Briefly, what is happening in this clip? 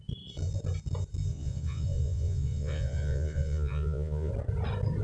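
Light clicks and scrapes of a metal spoon on a ceramic plate and bread as sauce is spread.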